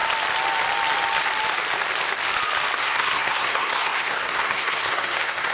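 Large arena audience applauding steadily, a dense even crackle of many hands clapping.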